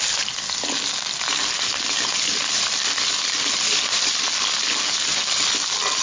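Cut potato pieces frying in hot mustard oil in a kadai: a steady sizzle with many small crackles.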